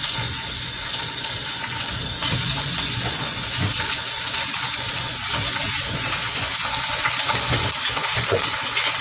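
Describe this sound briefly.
Semi-dried eel fillets sizzling as they pan-fry in hot oil in a stainless steel pan, with a few sharp taps against the pan.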